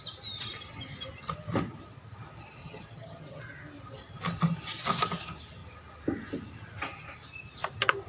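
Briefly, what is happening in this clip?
Birds chirping now and then in the background, with a few sharp clicks and knocks.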